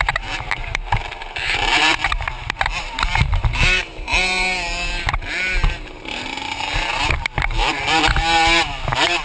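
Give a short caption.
Motocross dirt bike engine heard from on board, revving hard and easing off again and again.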